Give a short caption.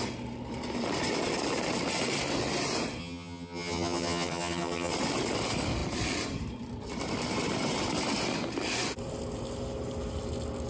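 Drum drain-cleaning machine running, its spinning coiled steel cable rattling and scraping in a drain opening against the metal drain ring.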